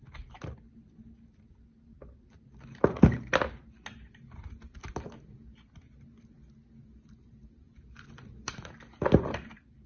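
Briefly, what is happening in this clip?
A blade cutting into a dry bar of green soap.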